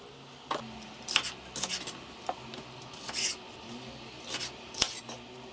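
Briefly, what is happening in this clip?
Kitchen knife cutting sweet peppers into strips on a wooden cutting board.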